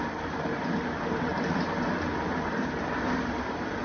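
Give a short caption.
Countertop blender motor running steadily while oil is fed in through the lid, emulsifying a herb, egg and gin purée into a mayonnaise-like emulsion.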